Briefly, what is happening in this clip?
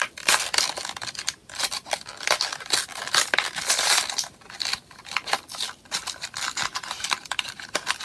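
A die-cast toy car's blister pack being torn open by hand: the cardboard card ripping and the clear plastic bubble crinkling and crackling in many short, irregular bursts.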